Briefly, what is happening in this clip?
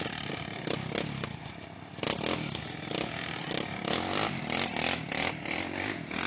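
Sport ATV engine revving up and down hard as the quad spins and slides on loose gravel, with stones spraying and clattering.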